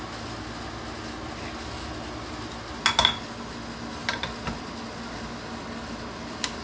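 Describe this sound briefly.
Clinks and knocks of a brown glass beer bottle and a floor-standing wine corker being handled.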